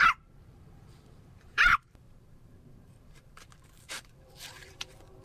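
Yorkie puppy yapping: three short, high barks, two in quick succession and a third about one and a half seconds in.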